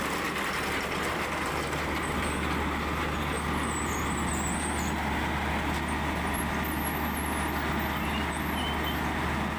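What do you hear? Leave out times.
Concrete block-making machine running: a loud, steady mechanical din with a deep hum underneath.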